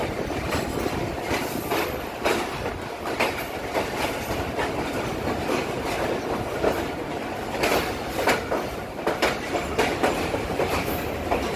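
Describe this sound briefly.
Passenger train rolling through the station, its wheels clattering irregularly over the rail joints under a steady running rumble, heard from on board.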